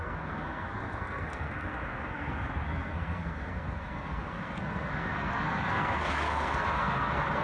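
A car passing on the nearby road, its tyre and engine noise swelling to a peak about six and a half seconds in and then fading, over a steady outdoor background.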